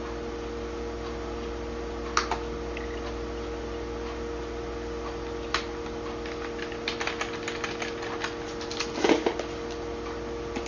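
Computer keyboard keys pressed one at a time to move through a text-mode menu: a few separate clicks, then a quick run of taps about seven seconds in, over a steady low hum.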